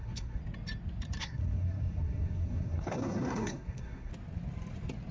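Metal parts clinking in sharp single clicks over a steady low rumble, with a short loud rush of noise about three seconds in, during heavy-equipment undercarriage repair work.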